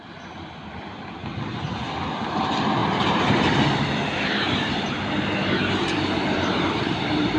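Large tour coach's diesel engine and tyres growing louder over about three seconds as it approaches and passes close by, then a steady drone of the engine and road noise.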